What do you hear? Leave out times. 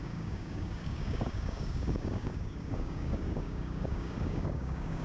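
Kymco Xciting 250 maxi-scooter's single-cylinder four-stroke engine running as it is ridden at low speed, heard from the rider's helmet camera with heavy wind buffeting on the microphone.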